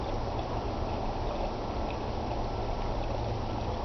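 Fuel pouring steadily from a gas can through a funnel into a snowmobile's fuel tank.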